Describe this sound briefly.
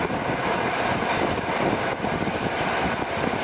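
Passenger train running at speed, heard from an open coach window: a steady rush of wheels on rail and air streaming past.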